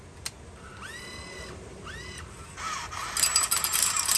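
Coin-op machine taking a five-dollar bill: the bill acceptor's motor whirs twice with a rising whine as it draws the bill in. Then, about three seconds in, a loud clatter of coins drops into the metal tray.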